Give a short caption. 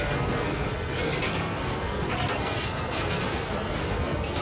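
Freight train cars rolling past: a steady low rumble with scattered clacks of steel wheels over the rail joints.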